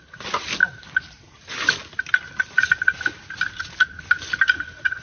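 Bell hanging from an elephant's neck clinking irregularly at one pitch as the elephant walks, with a few short, louder noisy bursts.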